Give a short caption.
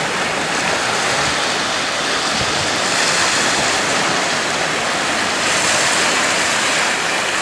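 Small sea waves washing and lapping among exposed rocks at low tide, a steady hiss of surf, with wind gusting on the microphone.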